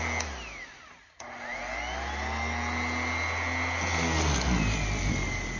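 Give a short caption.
Bauer random orbital sander running with 60-grit paper on a wooden desktop.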